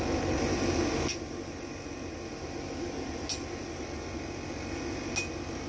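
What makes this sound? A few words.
hammer on anvil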